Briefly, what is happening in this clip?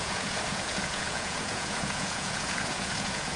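Small waterfall: a thin stream of water dropping off a rock overhang and splashing steadily into a shallow pool.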